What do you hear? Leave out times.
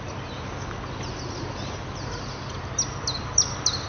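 A bird calling over and over, each short note sliding down in pitch.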